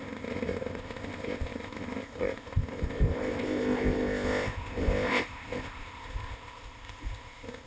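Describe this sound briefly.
Dirt bike engine revving up and down hard under racing load, with sharp knocks and clatter as the bike jolts over ruts and roots.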